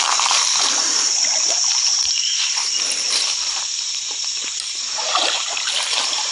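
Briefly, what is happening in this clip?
Water sloshing and splashing, over a steady high chorus of crickets and other insects.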